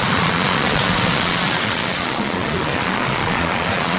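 Rainwater runoff rushing down a street in a heavy downpour: a loud, steady rush of water.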